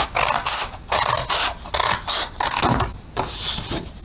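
Scissors cutting through thin white card in a run of short, crisp snips, about three a second, stopping about three seconds in.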